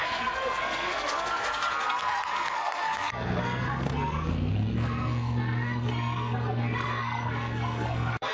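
Spectators in the stands shouting and cheering, with many voices at once. After a cut a little over 3 s in, a low motor drone sits under the voices, rising in pitch for about a second and then holding steady.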